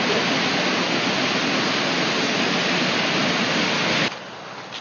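Water rushing down a grist mill's spillway beside its waterwheel: a steady, full rush that stops abruptly about four seconds in.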